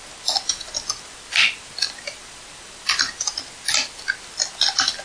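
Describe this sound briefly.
Typing on a computer keyboard.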